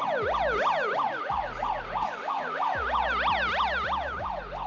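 Handheld police megaphone's built-in siren sounding loudly: a fast yelp that sweeps up and down in pitch about four times a second, cutting off just before the end.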